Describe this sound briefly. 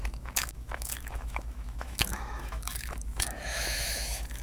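Biting into and chewing fried chicken leg pieces coated in curry: a run of short crunches and mouth clicks, over a steady low hum.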